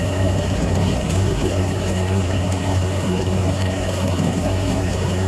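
A steady low hum with no change and nothing else standing out.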